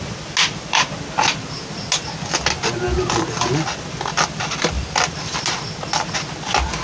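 Scissors cutting a thin plastic bottle: a string of sharp snips and plastic clicks at uneven intervals, loudest about half a second in.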